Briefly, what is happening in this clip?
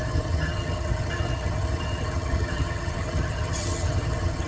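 Diesel freight locomotive's multi-chime air horn sounding a short blast, a brief toot.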